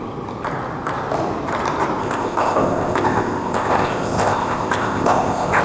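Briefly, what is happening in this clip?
Table tennis rally.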